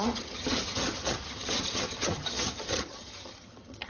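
Chef's knife cutting through a bunch of dallae (Korean wild chives) on a plastic cutting board: a quick, uneven run of knife strokes that stops about three seconds in.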